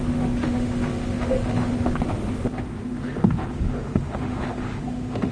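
Small boat motor running steadily while trolling, a constant hum, with a few light knocks, the loudest about three seconds in.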